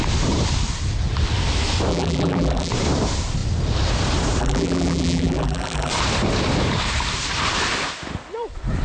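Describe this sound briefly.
Wind rushing over the camera microphone during a downhill ski run, with the skis scraping through snow.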